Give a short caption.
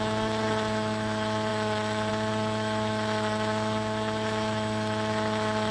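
Electric motor and pusher propeller of a foam RC flying wing, heard close up from the onboard camera, running at a steady pitch at constant cruise throttle.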